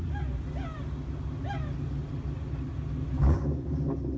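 5.7-litre V8 of a Chevrolet Suburban running through a straight pipe in place of its deleted muffler: a steady, loud low rumble from the exhaust tip, with one short loud blast about three and a half seconds in.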